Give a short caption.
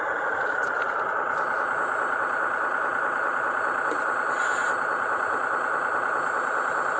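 FAW dump truck running steadily while stuck with its wheels sunk in mud: a dense, even engine drone.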